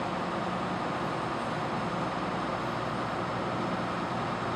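Fire engine's diesel engine idling, a steady, even sound.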